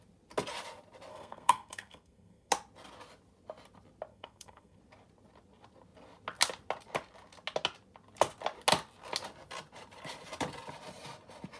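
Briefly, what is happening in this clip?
Stiff clear plastic packaging being handled and pried open.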